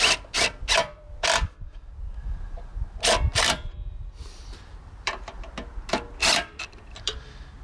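Cordless DeWalt impact driver run in short bursts to drive bolts into a lawnmower's plastic engine cover, among about a dozen sharp, irregular clicks and knocks of metal tools and bolts.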